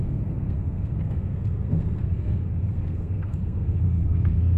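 Ford F-150 pickup's engine and drivetrain running as the truck drives along, heard from inside the cab: a steady low drone that grows louder about four seconds in as the engine pulls harder.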